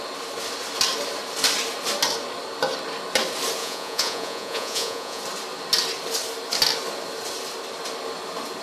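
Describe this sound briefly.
Pork and pickled lettuce being stir-fried in a pan: a utensil clinks and scrapes against the pan at irregular intervals over a steady sizzle.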